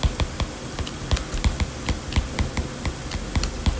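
Stylus tip tapping and clicking on a tablet's glass screen while writing by hand: light, irregular clicks, about four a second.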